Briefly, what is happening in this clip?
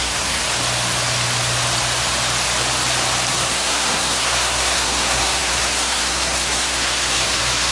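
Water from a tiered fountain splashing steadily into its pool, an even hiss, with a steady low hum underneath.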